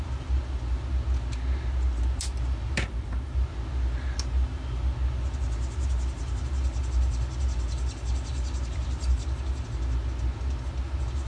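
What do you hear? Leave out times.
A steady low hum or rumble throughout.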